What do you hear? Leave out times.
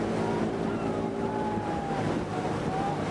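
Outboard motor of a small launch running steadily at cruising speed, its drone stepping to a new pitch a few times as the throttle changes, with wind buffeting the microphone and water rushing past the hull.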